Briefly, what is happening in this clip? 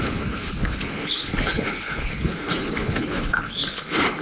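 Forest birds singing, with many short high chirps repeating throughout, over scattered footfalls and twig snaps on wet ground.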